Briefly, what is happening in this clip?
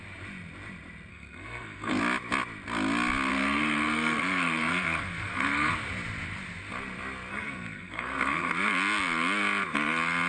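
Motocross bike engine revving hard, its pitch climbing through each gear and dropping at the shifts, over and over.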